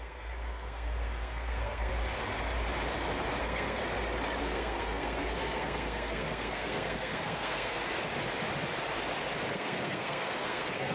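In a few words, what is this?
passing train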